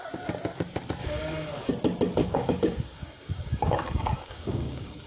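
A goat bleating: a long wavering bleat about two seconds in and a shorter one near four seconds.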